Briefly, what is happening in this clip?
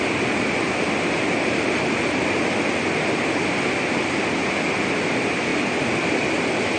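Water rushing and splashing steadily in a water treatment plant's filter beds and channels, a loud continuous noise that stays even throughout.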